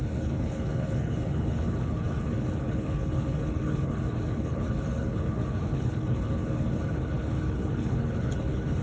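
Boeing 737-900's CFM56-7B jet engines at climb thrust just after takeoff, heard inside the cabin by the wing: a loud, steady rumble with a few steady humming tones over it.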